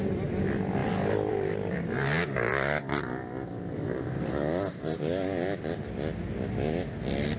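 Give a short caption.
Several youth ATV engines revving, their pitches rising and falling and overlapping as the quads ride through a muddy race section.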